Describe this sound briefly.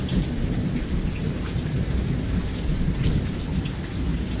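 Steady heavy rain falling, with rolling thunder.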